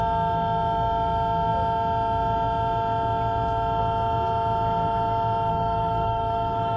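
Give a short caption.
Railway station departure signal sounding as one steady, unbroken ringing tone made of several pitches.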